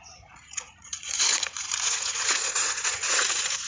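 Plastic sheeting crinkling and crackling as a hand pulls it aside, starting about a second in and going on to the end.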